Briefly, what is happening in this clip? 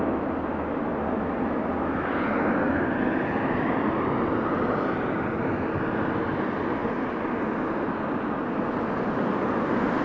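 Jet engines of a large airliner, a loud, steady rushing noise that swells and ebbs.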